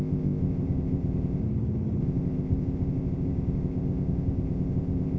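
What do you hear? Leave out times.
Antonov An-2's nine-cylinder radial engine running steadily in flight, heard from inside the cabin.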